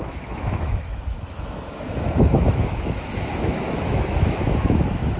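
Small waves washing onto the shore, with wind buffeting the microphone; the strongest gust comes a little before halfway through.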